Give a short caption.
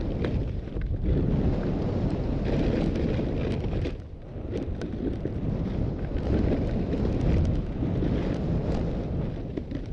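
Wind buffeting an action camera's microphone during a downhill ski run, a loud rush that swells and eases with speed. Under it, skis hiss and scrape over groomed and chopped-up snow.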